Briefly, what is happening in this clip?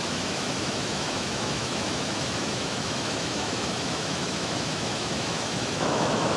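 Steady rush of falling water: a small waterfall splashing onto rocks.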